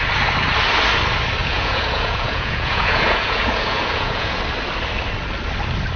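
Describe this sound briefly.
Outdoor rush of wind and water over a steady low rumble.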